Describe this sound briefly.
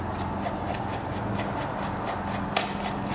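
Scattered small clicks and metal taps of a screwdriver and chrome headlight bucket being handled as the headlight is unscrewed and pulled off a mini bike. A steady low hum runs underneath.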